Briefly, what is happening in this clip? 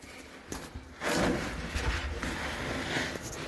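Irregular knocks, scrapes and rustles of a person moving through a rock cave passage while carrying a phone: steps on stone and the phone rubbing against clothing and rock.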